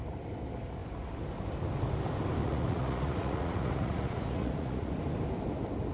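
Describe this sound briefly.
Sea surf at high tide breaking and washing up a cobble beach.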